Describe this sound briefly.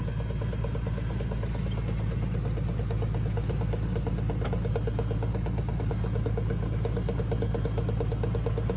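2002 Chevy Silverado 1500's drivetrain running in gear with the truck up on stands and the driveshaft spinning: a loud, steady hum.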